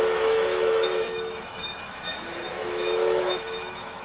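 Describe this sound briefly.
Narrow-gauge steam locomotive's whistle.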